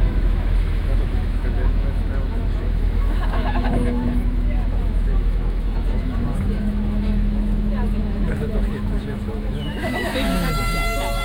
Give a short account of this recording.
Berlin Kladow, waiting for the public transport ferry to arrive, passengers leaving the boat, jetty ambience, (Sony PCM D50, OKM2)